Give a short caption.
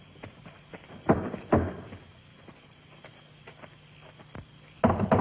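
Knocking on a heavy wooden door.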